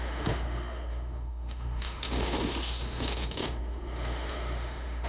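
Crinkling and rustling of a thin translucent protective sheet as it is handled and folded back off a pastel painting: irregular crackles, busiest from about one and a half to three and a half seconds in.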